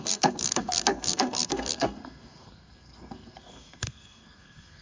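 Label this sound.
ratchet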